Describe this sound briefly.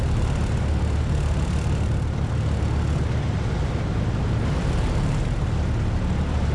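The George Black ferry's engines running steadily during the river crossing: an even low drone over a steady hiss.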